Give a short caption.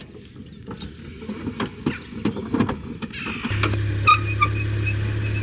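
Clicks and knocks of a teardrop caravan's corner steadies being wound up by hand.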